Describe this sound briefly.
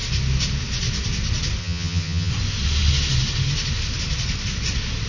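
Charcoal pencil scratching on paper in short, faint shading strokes.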